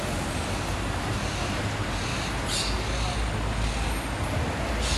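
City street ambience: a steady low rumble of road traffic, with two brief high hisses, one a little past halfway and one near the end.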